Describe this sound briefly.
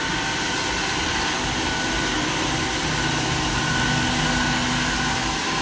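iRobot Roomba s9+ robot vacuum running as it drives across a wood floor.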